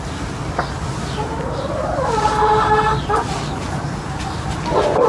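Chicken calling softly: one drawn-out call about two seconds in, then a quick run of clucks starting near the end.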